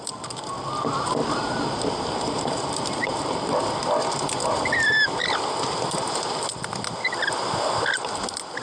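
Rainbow lorikeets feeding from a wooden seed tray: irregular clicks and taps of beaks picking through peanuts and seeds on the board, with a few short high bird chirps, the clearest about four and a half seconds in.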